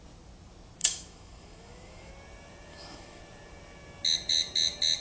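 A click as the power inverter is switched on, then a faint tone that rises and holds. Near the end the inverter's fault alarm starts beeping, high-pitched and rapid, about four beeps a second. The owner puts the fault down to the mini fridge pulling too many watts for the 400-watt inverter.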